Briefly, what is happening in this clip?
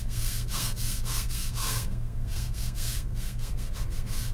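Ballpoint pen scratching across drawing paper in quick, irregular strokes of varied length, over a steady low electrical hum.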